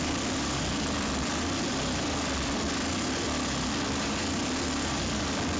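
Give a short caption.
500cc Excelsior Manxman single-cylinder overhead-cam engine running loud and steady on its first run after a full rebuild, held at even revs on the throttle.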